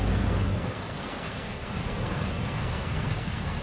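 Twin Suzuki outboard motors running with a low rumble, loudest for about the first second and then easing off, with the boat stuck on a sandbar. Water churns at the stern and wind buffets the microphone.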